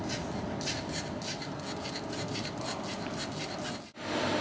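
Ball-balancing robot (ballbot) running: its motors and friction drive wheels make a faint rubbing, scratchy sound with irregular quick ticks as they keep correcting the ball to hold the robot upright. It stops abruptly about four seconds in.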